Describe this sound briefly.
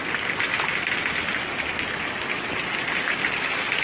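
Heavy rain falling steadily.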